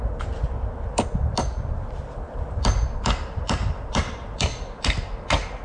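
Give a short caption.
Repeated sharp blows of a tool on wood: two.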